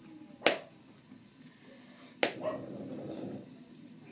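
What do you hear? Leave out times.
Wood fire in a mud chulha under a cooking pot, with a scattering of sharp cracks and knocks as the firewood is tended, and a few short animal calls in between.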